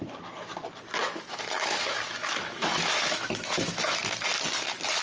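Crinkling and crackling of a shiny foil blind-box bag being handled and torn open, a sharp crack about a second in, then dense crackling from about two seconds in.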